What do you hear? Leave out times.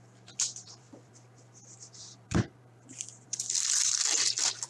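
Foil wrapper of a 2018-19 Upper Deck Series 2 hockey card pack torn and crinkled, with cards sliding through the hands, in two spells of rustling and a single sharp click between them. A low steady hum lies underneath.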